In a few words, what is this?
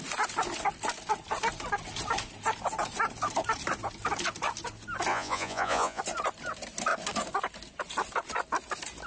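chicken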